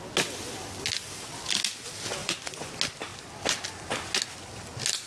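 A blade chopping at the base of a green bamboo stalk: a series of sharp, dry cracks, about one and a half strikes a second, some in quick pairs.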